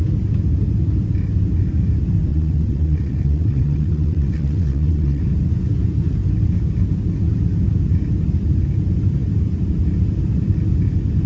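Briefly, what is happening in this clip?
Steady low cabin rumble of a Boeing 777-200ER climbing after takeoff, its Rolls-Royce Trent 800 engines and the airflow heard from inside the passenger cabin.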